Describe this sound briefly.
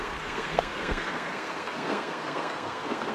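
Shallow stream water running and rippling steadily, with a few short sharp knocks.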